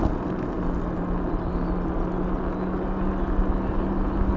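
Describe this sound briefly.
A motor vehicle running steadily on the move, a constant engine drone with road noise, broken by a few brief knocks or rattles.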